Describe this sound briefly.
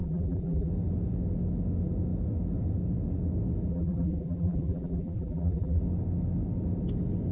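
Steady cabin drone inside an Airbus A320-214 in flight: engine and airflow noise, with a constant low hum and a faint high whine.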